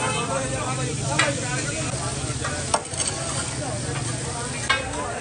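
Chicken and green chillies sizzling on a large flat iron tawa, with metal spatulas scraping across the griddle and a few sharp clanks of metal on iron.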